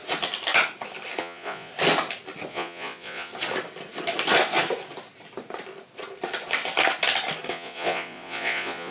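Plastic toy packaging crinkling and rustling as it is opened by hand, with irregular crackles and light taps.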